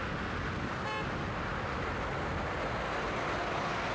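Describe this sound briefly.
Steady motorway traffic: lorries and cars passing at speed, a dense rush of tyre and engine noise.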